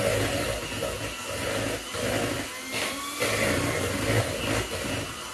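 Electric hand mixer running, its beaters whirring through cake batter as eggs are beaten into creamed butter and brown sugar; it is switched off just before the end.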